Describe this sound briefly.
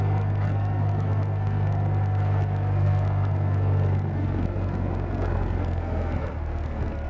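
BMW airhead motorcycle's R80 air-cooled flat-twin engine running under way, with wind and road noise.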